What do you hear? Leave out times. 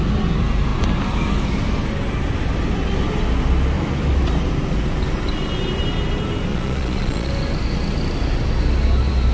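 Steady low rumble of idling and creeping car and van engines in slow traffic, heard from inside a car's cabin.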